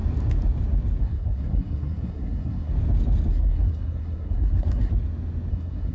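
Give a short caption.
Car driving at highway speed: a steady low rumble of engine and tyres on the road.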